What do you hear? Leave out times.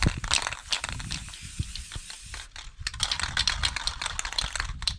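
Aerosol spray-paint cans being shaken and sprayed: rapid rattling clicks of the mixing ball inside the can alternate with stretches of spray hiss.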